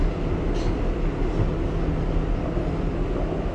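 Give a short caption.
R188 subway train running along the track, a continuous steady running noise.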